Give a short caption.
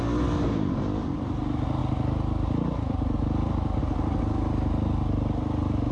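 Husqvarna enduro dirt bike engine running under load on a trail ride.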